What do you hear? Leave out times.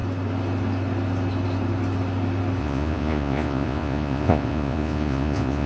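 Steady low hum of room background.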